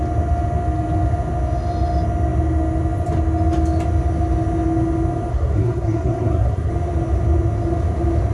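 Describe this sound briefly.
A locomotive running light along the track: a steady rumble of wheels on rails under a steady two-note hum.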